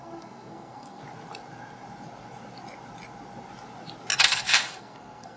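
Dissecting scissors cutting through a pig heart's aorta: a few faint ticks of the blades, then two quick loud snips about four seconds in, over a steady faint hum.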